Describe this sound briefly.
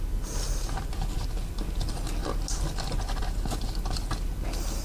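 Handling noise as a battery and circuit board are fitted into a lamp's housing: scattered light clicks and scratches.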